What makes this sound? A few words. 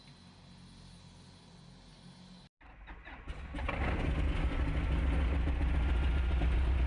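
aircraft engine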